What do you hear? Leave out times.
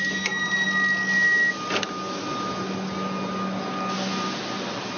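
A suburban electric train's door button is pressed with a click.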